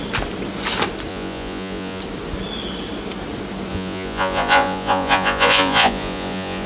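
Small metal clicks and clinks as a latch and its hardware are fitted by hand onto a steel smoker firebox door: one light click about a second in, then a quick run of taps with a brief metallic ring from about four to six seconds in.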